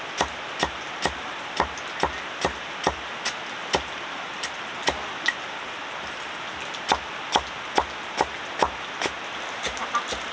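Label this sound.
chopping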